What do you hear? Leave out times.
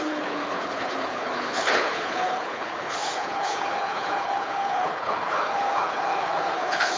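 Electric commuter train braking to a stop at a station platform, heard from the driver's cab.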